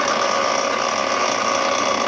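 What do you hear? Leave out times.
Motorized drain-cleaning machine running steadily with a steady motor whine while its cable works in a plugged kitchen sink drain.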